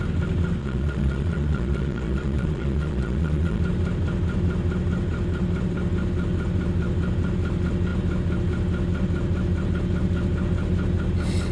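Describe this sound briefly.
Datsun/Nissan 720 pickup's carbureted 2.4-litre Z24 four-cylinder engine idling steadily, warming up after a cold start, heard from inside the cab.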